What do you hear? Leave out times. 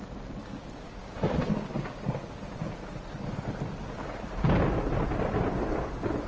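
Thunderstorm.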